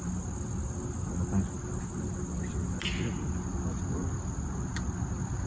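Insects chirring steadily in a high, even tone. A single sharp click about halfway through, and a fainter one near the end.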